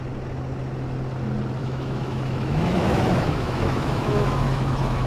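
A fire rescue truck's engine running as it drives past close by, with a steady engine hum that rises a little in pitch about three seconds in while engine and tyre noise swell to their loudest, then ease off.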